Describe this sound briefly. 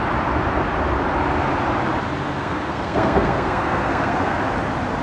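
Steady outdoor hiss of distant road traffic.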